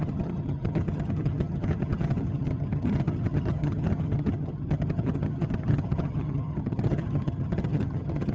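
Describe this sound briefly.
Aerial fireworks in a dense, continuous barrage: shell bursts and crackling follow one another so fast that the bangs overlap with no gaps between them.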